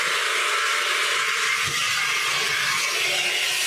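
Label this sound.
hair dryer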